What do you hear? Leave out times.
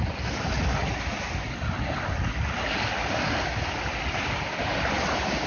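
Small waves breaking and washing up on a sandy shore in a steady, surging wash, with wind buffeting the microphone.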